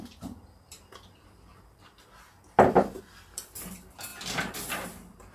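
A ceramic bowl is set down on a wooden table with a sharp knock about two and a half seconds in. Around it are light clicks of metal chopsticks against the dishes and chewing.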